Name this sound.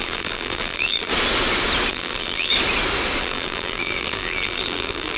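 bird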